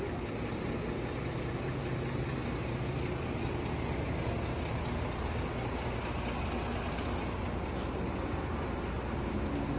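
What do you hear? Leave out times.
Diesel engine of a Tadano Faun ATF 160G-5 all-terrain crane running steadily while the crane hoists counterweight slabs onto its superstructure.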